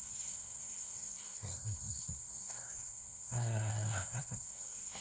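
Insects buzzing in a steady high drone, with a man's low wordless voice grunting or murmuring twice, about two seconds in and again around three and a half seconds, and a small click just after.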